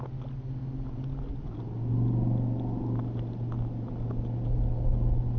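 A steady low motor hum, louder from about two seconds in, with a few faint clicks.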